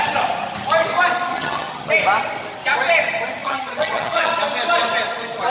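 Voices of people around a basketball court talking and calling out in short bursts, with no clear words.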